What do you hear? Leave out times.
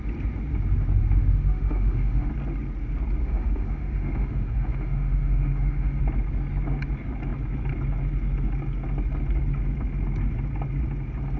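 Warlock 25 SXT catamaran's Mercruiser 496 HO V8 running steadily under way, a constant low drone, with the rush of water and wind over the hull.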